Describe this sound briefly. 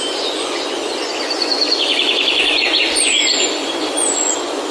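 Small birds chirping over a steady background hiss.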